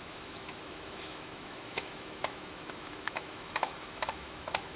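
A dog licking out a clear plastic yogurt parfait cup and nosing it around on a rug. Scattered sharp plastic clicks and taps come from about two seconds in, bunching together and loudest in the second half.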